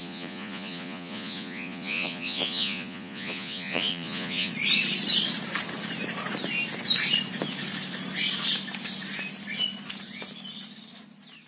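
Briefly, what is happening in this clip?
Outdoor village birdsong: many birds chirping and calling in short, overlapping bursts, over a steady high-pitched drone and scattered light taps.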